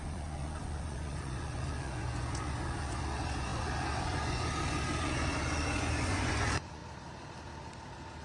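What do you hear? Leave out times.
Heavy truck engine running steadily, a deep low drone.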